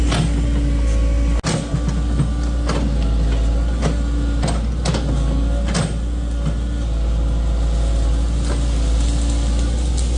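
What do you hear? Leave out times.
Mini excavator's diesel engine running steadily under load, with repeated knocks and clanks as the bucket digs and scrapes soil.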